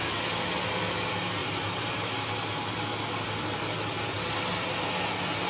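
Large sawmill bandsaw running steadily as it saws a big trembesi hardwood slab: an even, unbroken whir with a low hum underneath.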